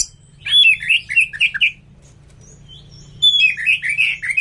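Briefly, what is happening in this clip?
Oriental magpie-robin singing in bursts of rapid, varied whistled and chattering phrases with short pauses between them.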